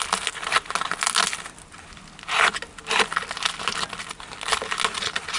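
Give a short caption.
Brown plastic packing tape being ripped and peeled off a cardboard parcel, with crinkling of the tape wrap.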